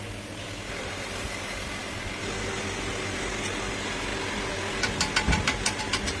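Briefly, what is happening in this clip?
Steady running of a motor-driven machine in an aluminium-casting workshop, with a low hum under a noisy rush. Its level jumps abruptly several times.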